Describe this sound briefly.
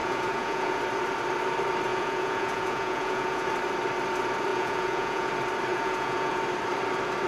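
Farm tractor driving on the road, heard from inside its cab: engine noise with a steady high transmission gear whine.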